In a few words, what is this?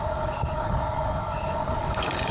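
chirping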